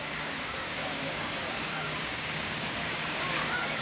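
Many fountain water jets spraying and falling back into a large pool, a steady, even rushing hiss. Faint, distant voices sit underneath it.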